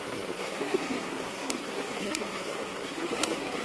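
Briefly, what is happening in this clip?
Mountain creek running fast over rocks: a steady rush of water, with a few faint ticks.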